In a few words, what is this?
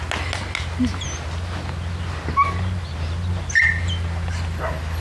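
puppy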